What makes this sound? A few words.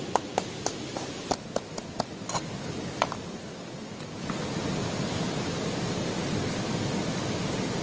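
clicks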